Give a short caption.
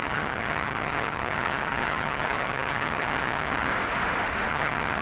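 Arena crowd cheering and clapping as one steady, even noise, with no single claps or shouts standing out.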